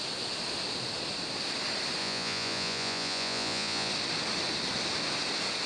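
Surf breaking and washing in along the shoreline: a steady rushing noise of waves.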